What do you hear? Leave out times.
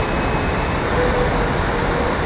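Wind rushing over the onboard camera of a Freewing AL37 electric ducted fan RC jet in flight, a dense low rumble and hiss.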